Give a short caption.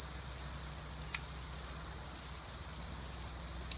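Loud, unbroken chorus of cicadas, steady and high-pitched.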